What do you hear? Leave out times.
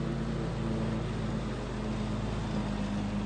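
Scag Tiger Cat II zero-turn mower running steadily under load as it cuts thick grass, engine and blades together.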